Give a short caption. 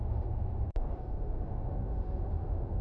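Steady engine and road rumble heard inside the cabin of a moving bus, heavy in the low range.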